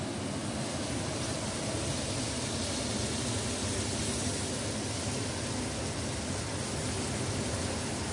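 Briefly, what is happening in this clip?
Ground onion and ginger-garlic paste sizzling in hot oil as they are stirred with a wooden spoon.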